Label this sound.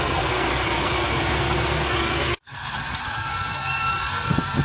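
diesel engine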